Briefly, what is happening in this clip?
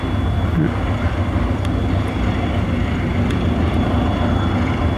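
LS800 diesel locomotive engine running with a steady low drone as it approaches at low speed hauling a freight train, with a faint steady high whine above it.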